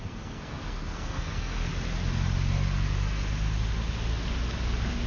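A car driving on a wet road, heard from a microphone on its roof: tyre hiss and wind rush over a low rumble, getting louder about one and a half seconds in as a low engine hum comes up.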